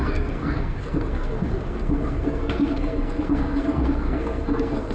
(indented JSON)
{
  "title": "Katharinen-Treppe, Dortmund, Germany - onebillionrising, steps n drum...",
  "date": "2018-02-14 16:00:00",
  "description": "...starting at the St Katherine steps and walking towards the meeting point for the onebillionrising dance/ campaign / “flash mop”; enjoying the sound of steps rushing upstairs and downstairs; the sound of a drum getting closer, voices louder…\nglobal awareness of violence against women",
  "latitude": "51.52",
  "longitude": "7.46",
  "altitude": "87",
  "timezone": "Europe/Berlin"
}